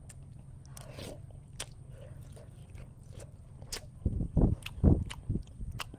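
Someone eating from a spoon: chewing and mouth clicks, with scattered sharp clicks and a run of soft low thumps in the second half.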